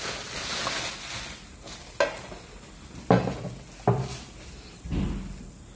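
Bubble wrap crinkling and rustling as it is pulled off a plastic nail lamp, then a few sharp knocks as the lamp is set down and placed on the table.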